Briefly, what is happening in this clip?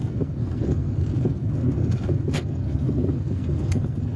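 Inside a car driving over cobblestone paving: steady low tyre and engine rumble that grows louder, with light rattles and a few sharp clicks.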